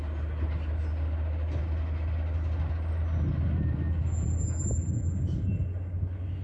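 Freight train moving on the track: a steady low rumble that grows a little louder partway through, with a brief thin high squeal about two-thirds of the way in.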